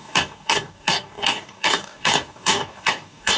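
Hammer blows on a wooden dowel, driving a cast lead bullet slug through the bore of a 9mm pistol barrel clamped in a vise, so the barrel's groove diameter can be measured. The blows come in a steady rhythm of about two and a half a second, each a sharp knock with a short ringing tail.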